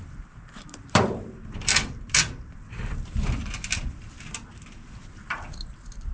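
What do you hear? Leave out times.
Hammer strikes, irregular and spaced out.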